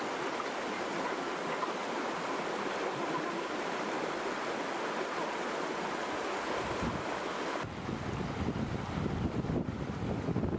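Shallow rocky stream rushing steadily over stones. About seven and a half seconds in, wind buffeting on the microphone adds a loud low rumble.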